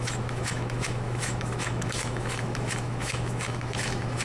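Locking nut being spun by hand onto the long threaded shaft of a Huck C6L nose assembly on a Huck Makita BV4500 lockbolt tool: faint, irregular light metal clicks and rattles, several a second, over a low steady hum.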